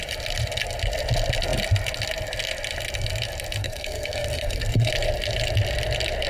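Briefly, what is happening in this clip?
Underwater ambience: a steady mechanical drone carried through the water, with scattered sharp clicks and knocks.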